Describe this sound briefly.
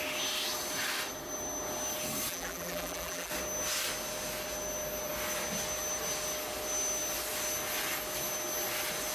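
A steady electric motor whine with a constant mid-pitched tone. A few short clicks and scuffs sound over it here and there.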